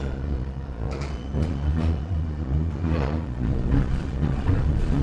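Train in motion, heard from inside the carriage: a steady low rumble with scattered clicks and knocks from the wheels and the carriage.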